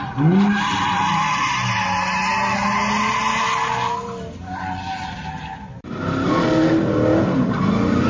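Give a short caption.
Drift cars sliding through a corner one after another, engines revving up and down over long stretches of tyre screech. The sound comes in three runs.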